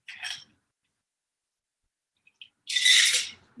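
Cocktail shaker and glassware handled as a cocktail is strained into a highball glass: a short rattle about a third of a second in, near silence, then a louder, longer rattle about three seconds in.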